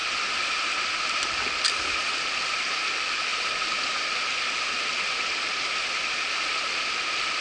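Small rocky mountain headwater stream running over stones and riffles, a steady rushing hiss. A faint click about one and a half seconds in.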